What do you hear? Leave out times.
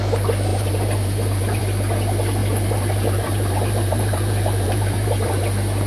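Aquarium filtration running: water bubbling and trickling in a dense crackle over a steady low pump hum.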